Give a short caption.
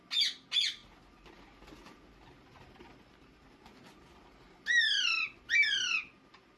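Indian ringneck parakeets screeching.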